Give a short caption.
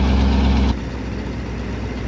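Utility bucket truck's engine running as the truck drives slowly, in several spliced clips that change abruptly.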